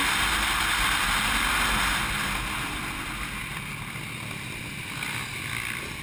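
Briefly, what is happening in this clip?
Onboard sound of an Aprilia SXV supermoto's V-twin engine at race pace.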